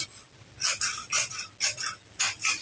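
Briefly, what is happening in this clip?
Tailor's shears cutting through blouse fabric: a run of faint, crisp snips at uneven intervals, some in quick clusters.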